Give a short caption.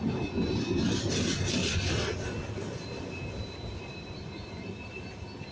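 Passenger coaches rolling past close by.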